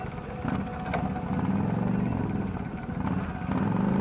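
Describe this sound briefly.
Motorcycle engine running at idle.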